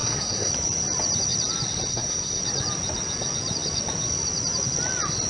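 Outdoor nature ambience: a steady, high-pitched insect drone with fast, repeating chirps, and a few short bird whistles, one falling whistle near the end.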